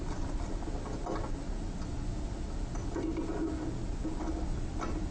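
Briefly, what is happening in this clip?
A few light clicks and taps.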